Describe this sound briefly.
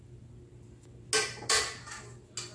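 Cookie scoop scraping and clinking against a stainless steel mixing bowl while cookie dough is scooped out.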